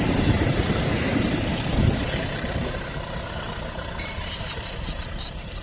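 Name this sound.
train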